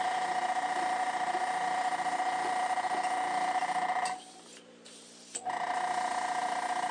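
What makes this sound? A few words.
air compressor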